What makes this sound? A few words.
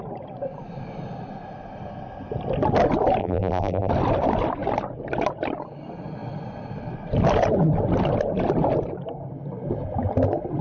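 bubbles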